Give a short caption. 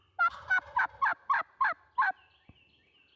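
Turkeys yelping.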